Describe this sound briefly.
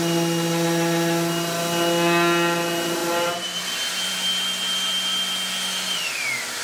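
Craftsman orbital sander running on a wooden boat rail with a vacuum hose attached to draw the dust through its pad. Its tone shifts and drops out briefly as it is pressed and moved.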